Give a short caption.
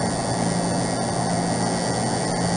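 Tattoo machine running steadily with its needle working into the skin along the stencil lines: a continuous, even hum.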